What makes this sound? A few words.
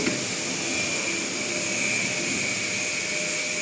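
screen printer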